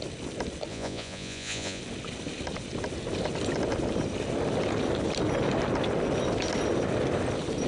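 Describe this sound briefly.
Mountain bike ridden down a dirt singletrack, heard from the rider's own camera: tyres rolling and crunching over the dirt, with scattered rattles and knocks from bumps.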